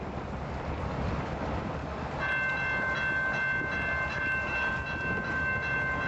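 Diesel freight locomotives rumbling as they approach. About two and a half seconds in, the locomotive's air horn starts and is held as a steady multi-note chord.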